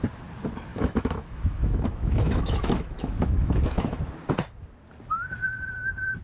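A plastic toolbox being opened and hand tools clattering and knocking together as a hand rummages through them. From about five seconds in, a person whistles a tune in a few long, held notes.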